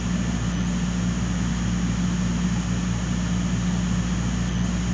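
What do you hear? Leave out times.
Room tone: a steady low hum with a faint hiss, unchanging throughout, with no other sound.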